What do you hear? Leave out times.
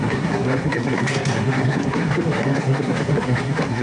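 Rock crusher running under load: a steady low machine hum with rocks cracking and clattering as they are crushed.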